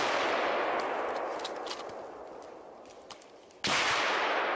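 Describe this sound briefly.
Six hunting rifle shots at uneven intervals.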